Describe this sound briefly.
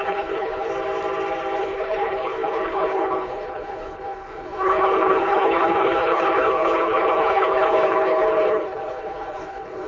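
Train horn sounding a chord of several notes in three long blasts.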